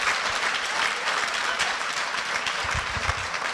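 Congregation applauding, a dense steady clapping that eases off slightly near the end.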